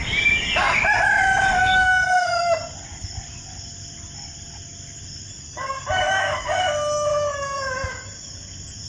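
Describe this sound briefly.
Farmyard ambience: a rooster crowing several times.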